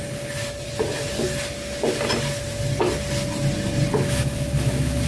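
Wooden spatula stirring and scraping grated coconut and sugar in a nonstick pan: a series of short, irregular scrapes and taps over a faint sizzle, as the mixture cooks down dry and the sugar melts in.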